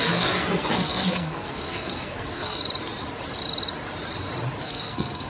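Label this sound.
insect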